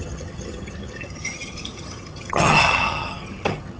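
A man drinking from a glass mug: quiet swallowing, then a loud breathy exhale after the drink about two and a half seconds in, and a sharp knock about a second later as the glass is set down on the table.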